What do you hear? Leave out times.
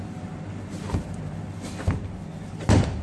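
Hands kneading a heavy, dense corn-and-potato bread dough on a stainless steel worktop: a few dull thumps as the dough is pressed and knocked down onto the metal.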